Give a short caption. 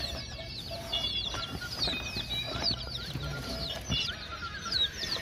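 A flock of poultry calling: many short, high chirps and clucks overlapping continuously.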